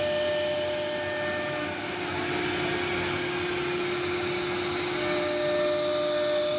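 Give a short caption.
CNC router cutting a board panel: the spindle runs with a steady whine over the rush of the cut and the dust-extraction suction, at an even level throughout.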